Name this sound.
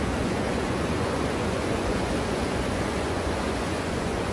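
ocean waves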